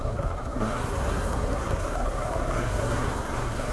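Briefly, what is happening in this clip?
KTM 690 Enduro R's single-cylinder engine being ridden on the road, its note rising and falling with the throttle and gear changes, with wind rushing over the microphone.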